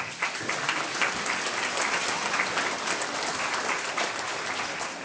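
Audience applauding, many hands clapping, breaking out at once and carrying on steadily, easing slightly near the end.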